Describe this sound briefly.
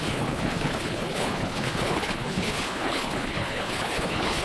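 Steady wind buffeting the microphone over the rush of seawater around a moving boat.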